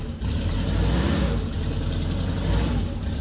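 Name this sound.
car engine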